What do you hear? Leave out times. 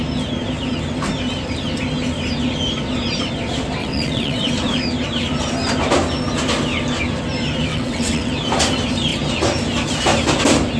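Many hatchling chicks in brooder cages peeping continuously in short high chirps, over a steady low hum. A few sharp knocks come through.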